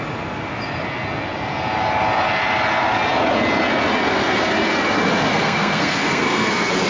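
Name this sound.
jet airliner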